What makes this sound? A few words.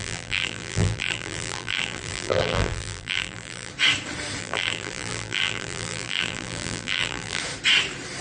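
air pump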